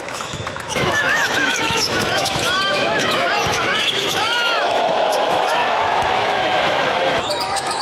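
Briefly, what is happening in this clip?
Basketball game sound in a gym: a ball being dribbled on the hardwood floor, with crowd noise and voices in a large echoing hall. The sound changes abruptly several times as short game clips are cut together.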